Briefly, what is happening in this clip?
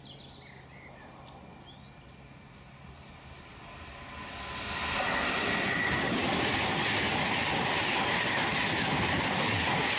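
Two express electric trains pass at speed, each swelling from a distant rumble to a loud rush of wheels on rail with a clickety-clack.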